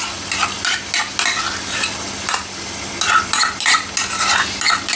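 A metal spoon clinking and scraping against a bowl as yogurt is spooned into a pot of frying chicken: a string of irregular sharp clicks over a low sizzle.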